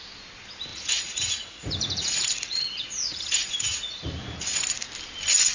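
Small metal chain clinking and jingling as its links are handled and hooked onto a metal fitting, in light irregular clinks.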